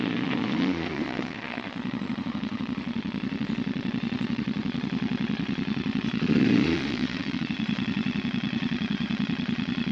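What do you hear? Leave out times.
Yamaha Ténéré 700's parallel-twin motorcycle engine revving up and down as the bike is ridden, rising and falling in pitch.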